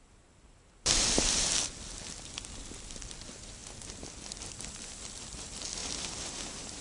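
Close rustling and crackling of a winter jacket and gloves rubbing near a body-worn camera's microphone. It begins suddenly with a loud burst of rubbing about half a second in, then settles into a steady crackly hiss with many small clicks.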